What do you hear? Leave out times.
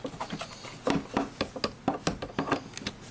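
Power drill driving screws into plywood in short runs, with clicks and knocks of handling between them.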